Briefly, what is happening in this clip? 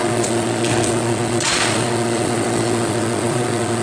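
Juki 5550 single-needle lockstitch industrial sewing machine stitching at speed in three runs.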